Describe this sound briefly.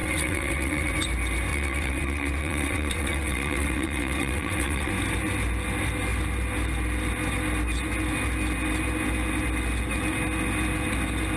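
Škoda Felicia rally car's engine heard from inside the cabin under hard acceleration, loud and continuous, its pitch climbing and dropping with gear changes over a heavy low road rumble.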